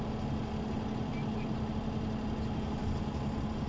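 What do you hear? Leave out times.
Scania OmniLink city bus engine running at a steady speed, a constant low hum with no change in pitch.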